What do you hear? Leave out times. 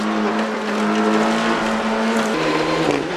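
Rally car engine running hard at steady high revs as the car comes through a gravel stage.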